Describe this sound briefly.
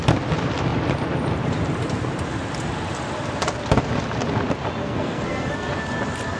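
Aerial fireworks display: shells bursting in close succession, many sharp bangs over a continuous rumble.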